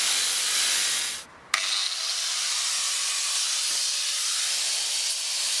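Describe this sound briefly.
A corded jigsaw cutting a circle out of a thin metal sheet, running steadily.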